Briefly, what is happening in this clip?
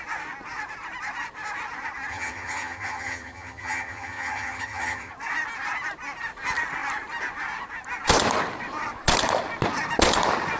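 A large flock of geese honking overhead in a continuous, many-voiced chorus.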